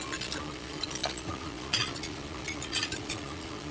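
Wooden dish-washing machine running, with a steady mechanical rumble and a low hum. Porcelain bowls clink against each other every so often as they slide along its chute.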